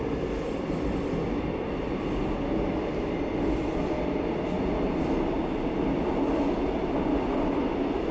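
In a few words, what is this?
subway train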